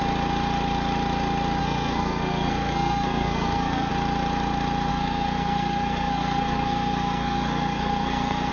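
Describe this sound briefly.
PermaGreen ride-on spreader-sprayer running steadily while being driven across a lawn, its engine note holding even with a steady whine over it.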